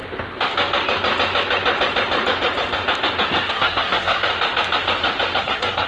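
An engine starts up about half a second in and then runs at a steady, even chug of about six beats a second.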